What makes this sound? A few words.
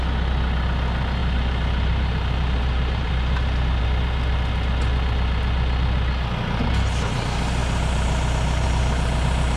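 tractor engine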